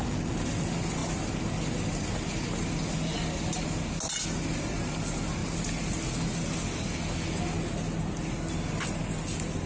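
Halved buns sizzling as they are pressed and toasted on a hot steel griddle, over a steady low hum. A sharp clatter sounds about three and a half seconds in.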